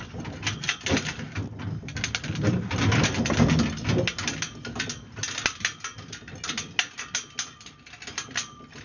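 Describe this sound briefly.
Chain harness traces rattling and clinking against the cart's shafts as a Clydesdale draught horse pulls a small wheeled lorry at a walk: a continuous, irregular metallic rattle.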